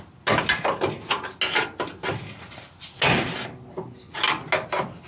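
Steel pry bar levering a front control arm out of its mounts on a 1966 Chevrolet El Camino: a run of sharp metal knocks and clanks, the loudest a little after three seconds in.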